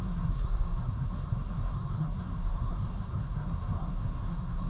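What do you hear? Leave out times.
Steady low rumbling hum.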